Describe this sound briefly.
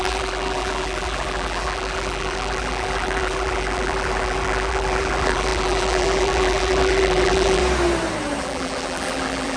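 800-amp engine-driven welder (Air Pak) running steadily at high speed.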